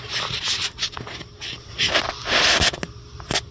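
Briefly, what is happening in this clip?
Fabric rustling in short bursts, with several sharp clicks, from the bedding and the phone being moved about as the camera closes in on the cat.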